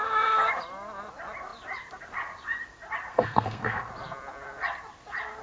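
A flock of hens clucking and calling, eager for their morning feed: a drawn-out call in the first second and another near the end, many short clucks in between, and a single knock about three and a half seconds in.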